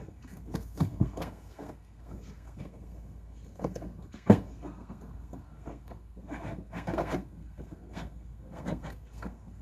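Plastic trim tool and fingers pushing a thin cable into the gap along a car's headliner and pillar trim: irregular soft scrapes and clicks, with one sharper knock about four and a half seconds in.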